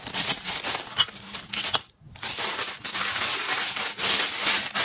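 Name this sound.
tissue paper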